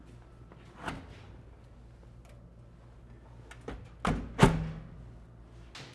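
Door of a commercial convection oven shut with two loud thunks about half a second apart, a little past halfway, after a few faint clicks of the door being worked.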